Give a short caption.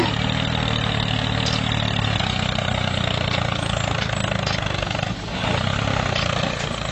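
Small model tractor's motor running steadily with a low engine-like hum, as it pulls a cultivator.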